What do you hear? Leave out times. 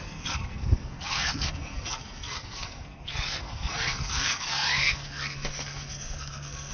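2WD Traxxas Stampede RC truck's brushless motor whining, rising and falling in pitch with the throttle, over many short tyre squeals and scrapes on concrete as it is driven hard.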